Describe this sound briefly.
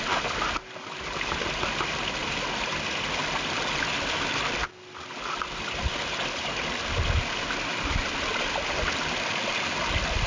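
Garden pond's rockery waterfall splashing and trickling steadily into the pond.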